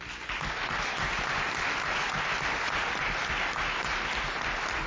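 Audience applauding: dense, steady clapping that builds up over the first second.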